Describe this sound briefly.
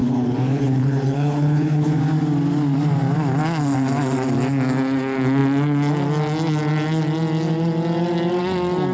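Racing car engines under hard acceleration on a dirt autocross track. The pitch climbs and falls back repeatedly as the driver revs and changes gear.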